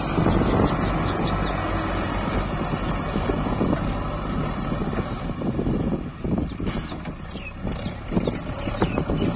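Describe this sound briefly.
JCB backhoe loader's diesel engine running steadily.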